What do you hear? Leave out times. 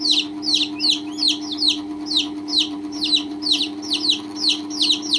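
Baby chicks peeping.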